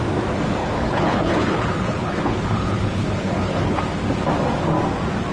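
John Deere excavator's diesel engine running steadily as it dumps a bucketload of demolition rubble into a dump truck, with a series of knocks and clatters as the debris lands in the steel truck bed.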